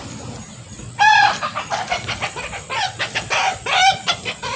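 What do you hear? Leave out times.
Flock of backyard chickens clucking.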